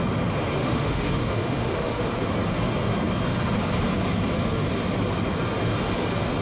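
Tu-154B-2 jet airliner's three NK-8-2U turbofan engines in flight, a steady jet noise.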